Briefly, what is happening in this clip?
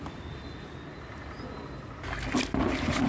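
A hand scrubbing and swishing a little water around the inside of a plastic tub.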